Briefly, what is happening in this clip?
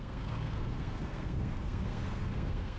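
Wind buffeting the microphone.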